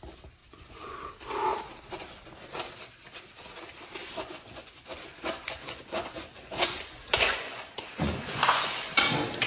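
Pen scratching on paper on a clipboard as a contract is signed, with scattered light knocks and rustles of handling that grow busier in the last few seconds.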